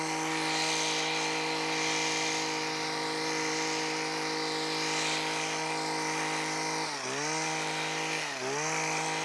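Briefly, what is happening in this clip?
Kawasaki TJ23V hedge trimmer's small two-stroke engine running at full throttle while it cuts into dense vines. It drops toward idle and revs back up again and again as the throttle is released and squeezed.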